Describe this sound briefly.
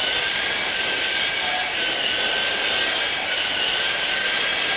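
Small RC helicopter flying, its electric motor and rotors making a steady high-pitched whine that wavers slightly in pitch.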